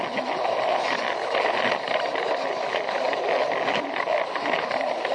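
Battery-powered Plarail toy train running along plastic track, heard from right on the train: a steady whirring of its small motor and gearbox with a rapid run of light clicks and rattles from the wheels on the rails.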